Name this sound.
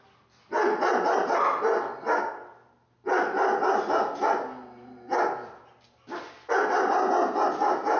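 dog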